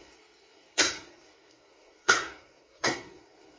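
Heavy meat cleaver chopping bone-in meat on a wooden chopping block: four sharp chops at uneven intervals, each a hard knock with a short ring.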